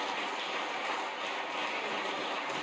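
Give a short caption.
Many people in a parliamentary chamber applauding.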